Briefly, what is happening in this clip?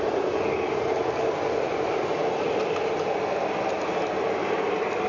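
O-gauge three-rail model trains running: a steady whir of their electric motors and gearing, with wheels rolling over the metal track and faint scattered clicks.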